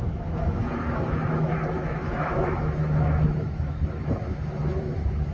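Twin-engine turboprop airliner passing overhead: a steady propeller drone with a low rumble beneath it.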